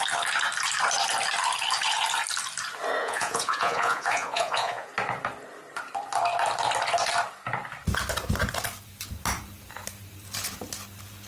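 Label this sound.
pouring liquid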